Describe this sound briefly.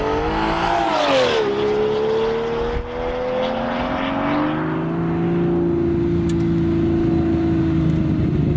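BMW 760Li's V12 engine running through a straight-piped exhaust with no catalytic converters, pulling hard under acceleration.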